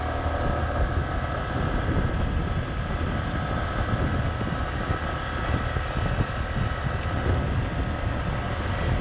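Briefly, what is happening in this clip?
Motorbike riding along at road speed: wind buffets the microphone over the steady note of the engine.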